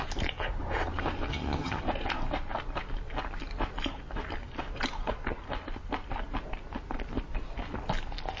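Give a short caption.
Close-miked eating: a person biting and chewing whole prawns in chili sauce, the shells crunching in quick, irregular crackles.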